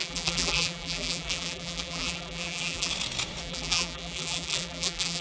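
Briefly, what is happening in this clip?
Scissors cutting around a paper sticker: a run of quiet, irregular snips with light paper rustling.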